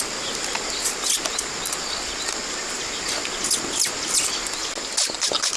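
Crisp cracks and crunches of cooked crab shell being broken apart by hand and bitten: scattered snaps at first, then a quick run of four or five loud cracks near the end.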